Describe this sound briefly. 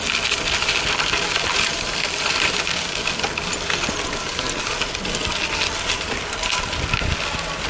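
Mountain bike rolling along a rough dirt-and-gravel track.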